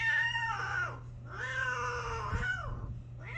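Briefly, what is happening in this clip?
Cat yowling during mating.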